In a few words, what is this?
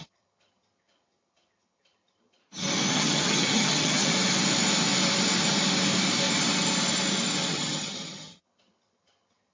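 spray gun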